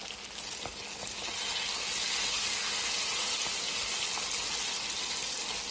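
Mutton karahi sizzling in hot oil and freshly added ghee in a non-stick wok as it is stirred with a silicone spatula. The hiss swells about one and a half seconds in, then holds steady.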